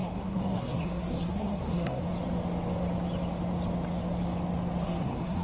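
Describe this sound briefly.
Birds chirping outdoors: many short, high calls scattered irregularly, over a steady low hum and constant background rush.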